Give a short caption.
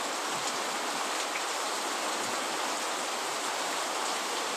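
Steady rain falling on a hard surface: a dense, even hiss of raindrops with no thunder.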